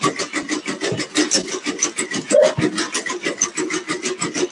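Quadruped robot dog's feet tapping the floor rapidly and evenly as it is made to run, about eight or nine light taps a second, with one louder knock a little past halfway.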